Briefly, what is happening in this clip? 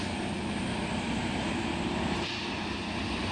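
Plasser & Theurer 09-3X tamping machine working the track: a loud, steady machine drone.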